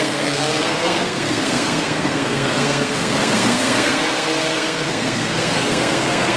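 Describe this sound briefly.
Several demolition-derby compact cars' engines running and revving at once, loud and steady, with their pitches rising and falling and overlapping.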